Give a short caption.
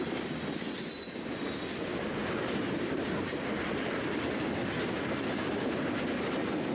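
Freight train led by Canadian Pacific and Soo Line EMD diesel locomotives approaching and passing.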